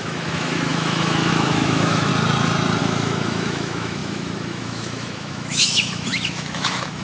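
A motor vehicle's engine at a distance swells up and slowly fades over several seconds. Near the end, a few short, sharp high-pitched animal calls sound in quick succession.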